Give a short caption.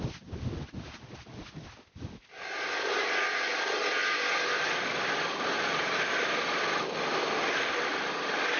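Wet rug cleaning.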